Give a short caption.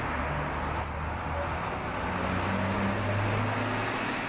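Highway traffic going by close at hand: a continuous wash of tyre and engine noise from passing cars.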